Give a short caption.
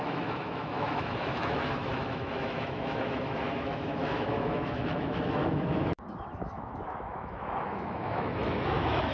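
Jet engine noise from a four-ship formation of Blue Angels F/A-18 Super Hornets flying overhead: a loud, continuous rumble and roar.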